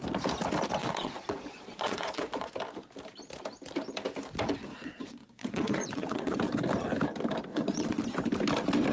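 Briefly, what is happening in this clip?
Plastic clicks, knocks and scraping as the hose and attachments are worked loose and pulled off a Hoover upright vacuum cleaner.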